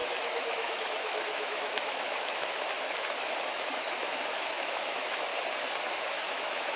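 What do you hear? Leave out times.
Steady rain falling on river water, an even hiss that does not let up.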